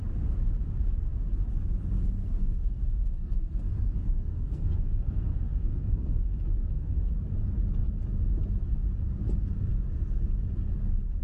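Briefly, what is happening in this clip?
Motor vehicle running.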